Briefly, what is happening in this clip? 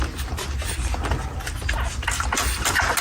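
Boston terrier lapping water from a stainless steel bowl.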